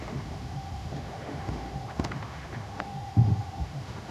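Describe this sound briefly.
A wet China duari, a collapsible mesh fish trap, being hauled out of a river over the side of a wooden boat: water splashing and dripping off the net.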